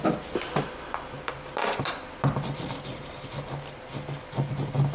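Small plastic buttons and a plastic glue bottle being handled on a tabletop: scattered light clicks and clatter, with a few sharper clicks about two seconds in.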